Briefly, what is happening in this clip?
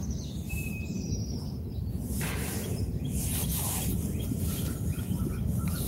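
Outdoor noise on a handheld phone microphone while walking: a low, steady rumble of wind and handling, with a few faint bird calls and some louder rustling surges.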